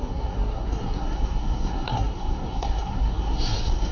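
Computer mouse clicks: three sharp, separate clicks about a second apart, then a fainter one near the end, over a low steady hum.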